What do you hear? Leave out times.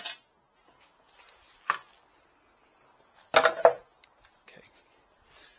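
Tools and workpieces being handled and set down on a workbench: scattered clicks and knocks.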